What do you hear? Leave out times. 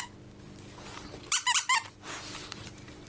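Plush squeaky dog toy squeaking as a dog bites it.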